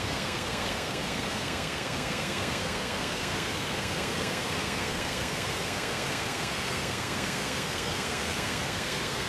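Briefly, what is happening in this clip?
A large waterfall's torrent crashing steadily into its pool, a loud unbroken rush of water with no change in level.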